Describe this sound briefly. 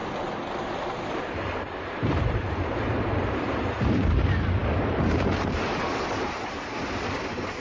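A steady rush of rough sea and wind.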